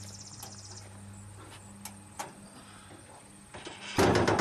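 Hood latch of a 1965 Rambler Marlin being worked with a few faint clicks, then near the end a sudden loud metallic creaking as the hood is released and swung up on its hinges and springs.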